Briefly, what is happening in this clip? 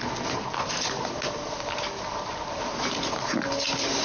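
Six-week-old puppies moving about on a tile floor while being petted: scattered soft clicks and taps.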